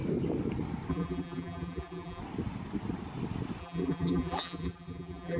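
A golf club striking a ball on a tee shot: one sharp crack nearly four and a half seconds in. Wind rumbles on the microphone throughout.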